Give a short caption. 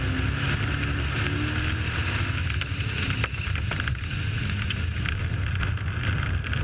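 Dirt-track race truck's engine running hard at racing speed.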